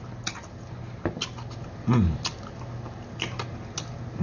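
Close-miked eating: a person chewing and biting into a piece of smothered chicken held in the fingers, with scattered wet mouth clicks and smacks. Twice a short low hum falls in pitch.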